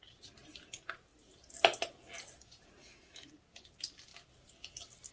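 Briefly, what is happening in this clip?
Silver metallic slime squeezed out of a plastic piping bag into a glass bowl: faint crackling of the bag and the slime.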